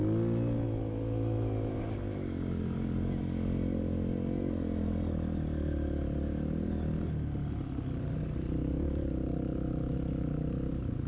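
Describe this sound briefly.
Off-road vehicle engine revving up and down, its pitch rising and falling repeatedly.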